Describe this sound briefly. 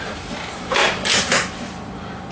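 BSA Lightning SE air rifle firing a single shot: a sharp crack with a short ringing tail.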